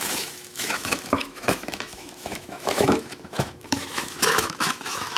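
Plastic shrink wrap on a trading card box being handled and pulled away, crinkling in irregular rustles.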